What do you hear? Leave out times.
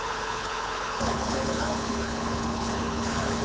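Fire engine running steadily, a continuous mechanical hum.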